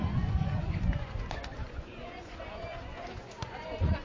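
Voices of players and spectators calling out and chattering across a softball field, with a low wind rumble on the microphone that fades after the first second. One sharp click about one and a half seconds in.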